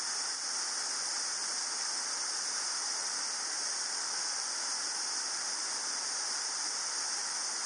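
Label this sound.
waterfall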